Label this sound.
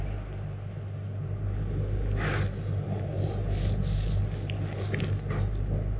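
hum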